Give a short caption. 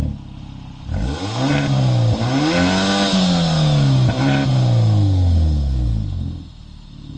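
Hyundai i30 N's turbocharged 2.0 T-GDI four-cylinder engine and exhaust idling.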